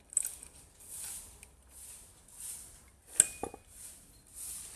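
A loose steel saw chain being handled and fitted around a chainsaw bar: its links clink and rattle, with a sharp metal clink just after the start and a louder, briefly ringing one about three and a half seconds in.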